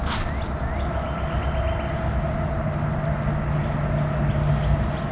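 A steady low engine hum, like a distant vehicle, sets in about a second in. Light rustling comes at the start, and a few faint high chirps come through.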